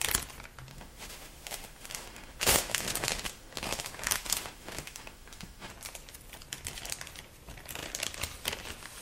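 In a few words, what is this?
plastic bag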